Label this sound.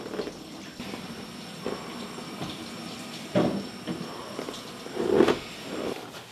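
breathing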